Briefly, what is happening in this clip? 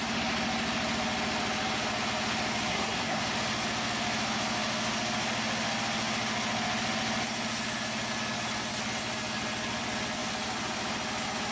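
Sawmill bandsaw machinery running steadily: a loud, constant engine-like hum that does not change.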